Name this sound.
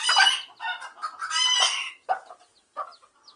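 chicken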